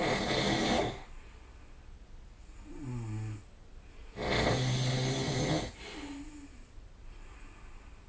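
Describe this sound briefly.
A person snoring loudly.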